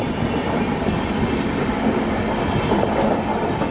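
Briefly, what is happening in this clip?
Passenger train hauled by an electric locomotive approaches and passes close by at speed.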